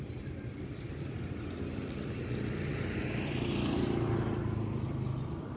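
A motor vehicle passing unseen: steady engine noise that swells to its loudest about three and a half seconds in, then fades.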